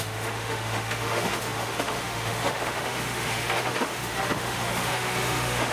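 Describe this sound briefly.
OT-64 SKOT 8x8 armoured carrier's air-cooled Tatra V8 diesel running under way, heard from inside the cab, over a constant clatter of the hull and running gear.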